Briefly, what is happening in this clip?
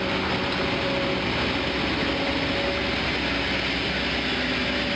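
Kobelco SK200 Geospec hydraulic excavator's diesel engine running steadily under load, with a high whine held over it, as the machine works its boom and bucket.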